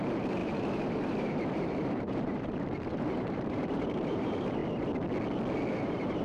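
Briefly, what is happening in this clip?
Steady road and engine noise of a moving vehicle, with a faint high whine that wavers slightly in pitch.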